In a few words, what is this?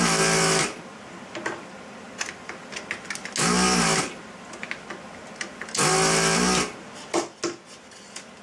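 vacuum pump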